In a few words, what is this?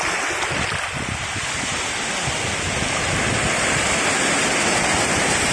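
ocean waves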